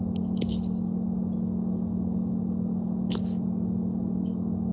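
A steady low drone from the soundtrack of an experimental film, with scattered faint crackles and clicks over it, the sharpest about half a second in and again about three seconds in.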